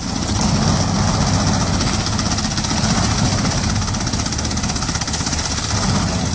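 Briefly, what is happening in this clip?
Tractor engine running under load, driving a rear-mounted rotary mulcher that shreds banana stalks and leaves.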